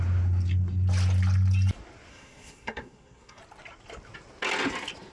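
Steady low hum of a small electric motor with liquid trickling, cutting off suddenly about one and a half seconds in. Faint clicks follow, then a brief loud noise about four and a half seconds in.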